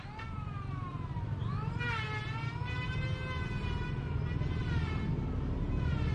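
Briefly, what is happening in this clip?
A person's voice in long, drawn-out notes that slide down and up in pitch, in several phrases, over a steady low traffic rumble.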